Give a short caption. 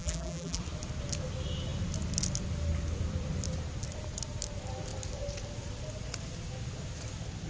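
Nylon cast net being handled and small fish picked out of its mesh.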